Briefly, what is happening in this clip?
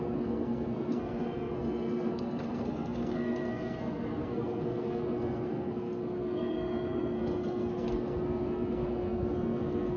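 A steady mechanical drone with two low humming tones over a noisy wash, starting abruptly. Faint short tones sound now and then.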